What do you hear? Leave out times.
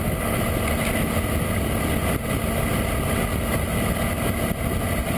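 Harley-Davidson V-twin motorcycle engine running steadily at cruising speed, heard from a camera mounted on the moving bike, mixed with wind rushing over the microphone.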